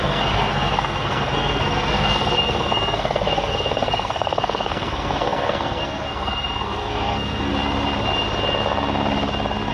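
PZL W-3 Sokol twin-engine helicopter hovering low and then climbing away. Its main rotor beats rapidly under a steady high turbine whine.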